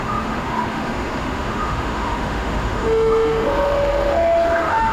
Hanazono train station, Kyoto - broken halogen, fast train passing